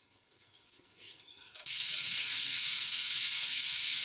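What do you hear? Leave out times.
Batter frying in hot oil.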